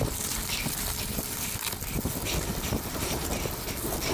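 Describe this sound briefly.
Mountain bike rolling down a dirt singletrack: tyres crunching over the ground, with frequent clicks and rattles from the bike.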